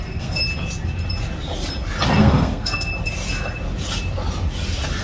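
Hand-milking a Gir cow: rhythmic squirts of milk striking a steel bucket. A louder low sound comes about two seconds in.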